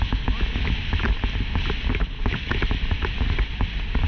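Wind buffeting the microphone of a bicycle-mounted GoPro, with a constant jumble of sharp rattles and knocks as the bike rolls over rough, cracked asphalt.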